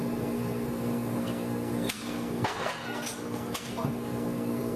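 Gomaco replica Birney streetcar running, heard from inside the car: a steady low motor hum, with a cluster of sharp knocks about two to four seconds in as the wheels run over the street track.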